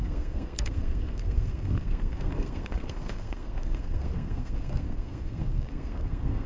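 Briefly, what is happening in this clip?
Outleap Hercules fatbike's wide tyres rolling over packed snow.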